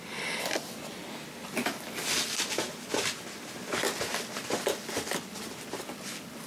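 Cardboard figure boxes with plastic windows being handled and shifted: a string of light taps, scrapes and rustles, most of them in the middle of the stretch.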